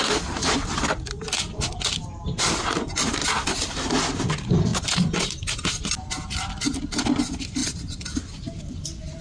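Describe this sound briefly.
Scattered clicks, scrapes and rustles of hands working loose potting soil and handling a plastic plant pot.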